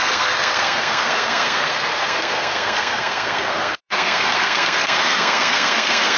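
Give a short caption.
Model trains running on a layout's track, a steady rolling rattle.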